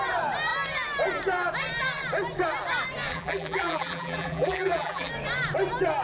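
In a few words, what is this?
chanting crowd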